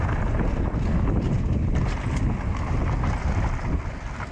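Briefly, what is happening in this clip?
Wind buffeting the microphone of a riding mountain biker's camera, over a steady low rumble of the bike on the trail.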